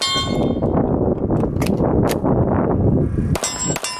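A pistol fires a string of shots at steel targets, and the steel plates ring after the hits. There are two quick shots at the start, a few more around the middle, and a last pair near the end.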